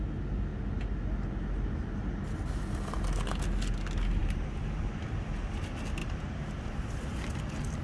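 Cabin noise inside a Boeing 787-9 taxiing after landing: a steady low rumble of the engines and airflow. Scattered light clicks and rattles begin about two seconds in.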